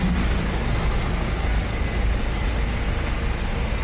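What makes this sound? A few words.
vehicle engine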